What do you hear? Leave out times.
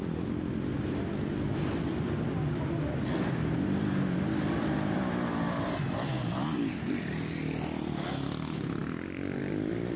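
Motocross dirt bikes racing round the track, their engines revving up and down as they pass, with several bikes running at once.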